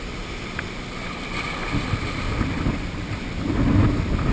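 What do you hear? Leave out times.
Wind buffeting a GoPro's microphone in gusts, over the wash of sea surge breaking on rocks.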